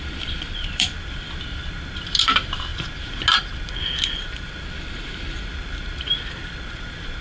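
Hard plastic parts of a Gunpla kit's machine gun accessory clicking as they are handled and folded: a few separate sharp clicks, the clearest about a second in and about three and a half seconds in, over a faint steady hiss.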